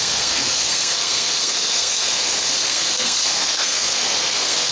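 Fish frying in hot oil in a wok: a steady sizzle.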